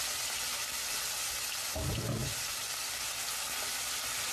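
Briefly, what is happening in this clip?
Sliced chicken breast dropped into hot oil in a nonstick pan on high heat.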